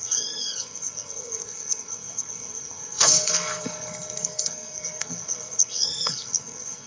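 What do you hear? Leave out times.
A steady high-pitched whine in the background, with four short rising-and-falling calls spread through it. Two sharp clicks.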